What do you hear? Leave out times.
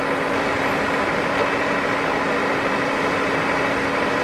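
JCB 3DX backhoe loader's diesel engine running steadily with a constant hum while the hydraulic backhoe arm digs and loads soil.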